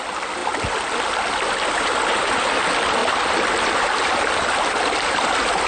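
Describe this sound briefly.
Crackling wood fire.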